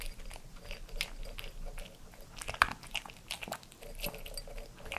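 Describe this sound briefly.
A Pomeranian crunching and chewing dry kibble close to the microphone: many irregular, sharp crunches.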